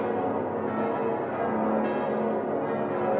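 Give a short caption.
Full peal of the Domtoren's swinging bronze church bells, hand-rung on ropes and wheels, all sounding together. Strike follows strike without a break, and the overlapping tones are loud and dense because they are heard from inside the bell chamber.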